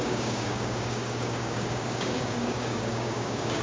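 Steady hiss over a low hum, with no other event standing out: the background noise of a lecture-room recording, from room ventilation and the recording chain.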